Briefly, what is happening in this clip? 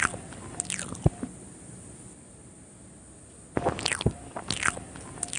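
Close-up mouth sounds of eating chicken liver curry and rice by hand: wet chewing and sharp lip smacks in a quick run.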